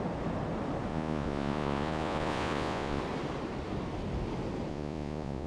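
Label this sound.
surf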